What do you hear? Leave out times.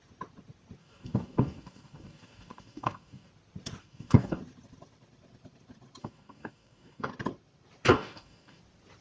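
Irregular clicks, taps and light knocks of small metal parts being handled: a Honda distributor's housing and internals being put back together by hand, with a screwdriver working its screws and parts set down on a wooden table.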